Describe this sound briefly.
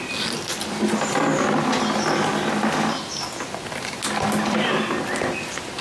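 Wet squelching and rustling as a roe deer's stomach and intestines are worked loose and pulled out of the hanging carcass by gloved hands during field dressing, with scattered sharp clicks and knocks.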